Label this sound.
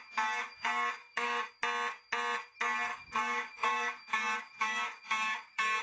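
fire alarm horn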